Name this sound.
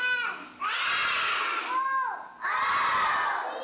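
children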